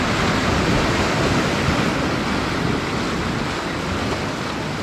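Sea surf washing and breaking over the rocks of a jetty, a steady rush of white water.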